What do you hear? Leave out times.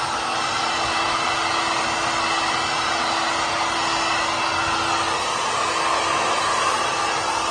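A few short hisses from an aerosol lacquer can.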